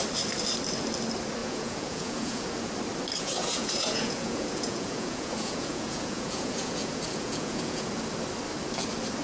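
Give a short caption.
Dry loose tea being scooped with a wooden spoon and poured from one glass jar into a small glass jar: faint crisp rustling and light clicks against the glass.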